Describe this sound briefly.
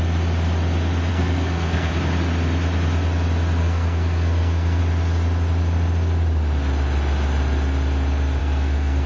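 Engine of a JLG 660SJ telescopic boom lift running steadily while the lift is worked from its ground controls.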